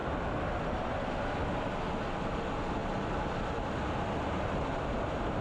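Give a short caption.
Steady, loud rush of wind and twin turboprop engine noise through the open jump door of a C-147A (Dornier 328) aircraft in flight.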